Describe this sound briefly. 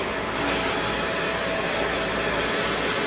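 Handheld hair dryer running steadily, blowing on a long-haired cat's coat.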